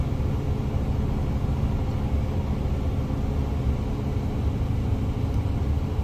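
Steady engine and road rumble of a car being driven, heard from inside.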